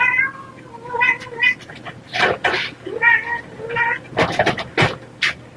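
Kittens meowing: a string of short, high-pitched meows, with a few light knocks from them climbing and jumping about.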